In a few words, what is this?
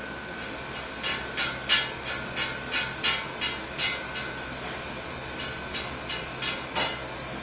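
ratchet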